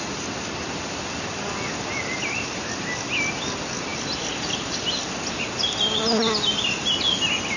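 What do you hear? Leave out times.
Nature ambience of insects.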